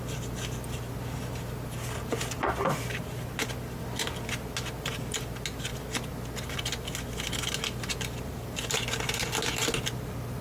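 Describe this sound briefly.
Scattered light clicks, taps and short scrapes of a pink plastic spoon against a thin plastic Popin Cookin candy tray while packets are emptied, water is added and powder is mixed. A faint steady low hum lies underneath.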